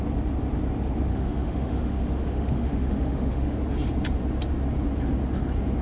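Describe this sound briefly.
Steady low hum of a car running at idle, heard from inside the cabin.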